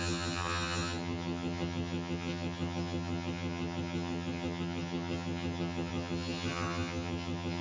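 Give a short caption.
Wood lathe running with a steady, fast rhythmic pulse and low hum, while a hand-held gouge cuts the spinning wooden vase blank. The scraping of the cut comes and goes in passes.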